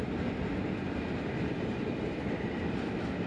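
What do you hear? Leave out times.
A long freight train of tank wagons rolling past at steady speed: a continuous rumble and clatter of wagon wheels on the rails, with no let-up.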